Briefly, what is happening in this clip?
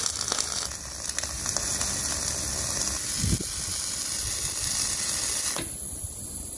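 MIG welding arc crackling steadily as a steel trunnion ball mount is welded onto the grader's A-frame, the arc breaking off briefly several times between runs.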